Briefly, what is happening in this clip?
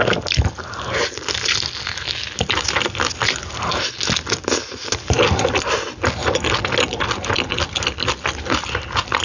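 Close-up crunching and chewing of battered, deep-fried soft-shell crab, the shell eaten whole.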